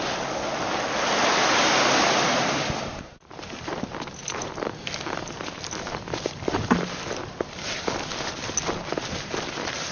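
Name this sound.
footsteps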